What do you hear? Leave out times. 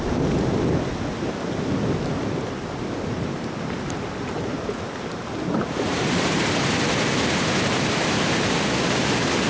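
Rushing water of waterfalls and a mountain river.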